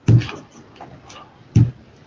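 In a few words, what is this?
tissue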